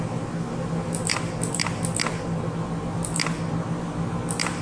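Computer mouse clicking several times, sharp short clicks a second or so apart, some in quick pairs, over a low steady hum.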